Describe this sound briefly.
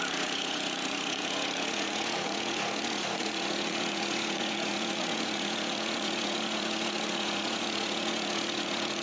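Garden tractor engine running hard at high, steady revs while pulling a weight-transfer sled.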